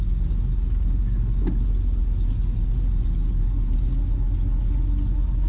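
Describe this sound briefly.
Car engine running with a steady low rumble, heard from inside the cabin as the car backs slowly down a driveway.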